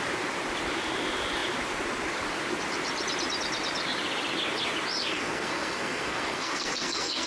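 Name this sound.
birds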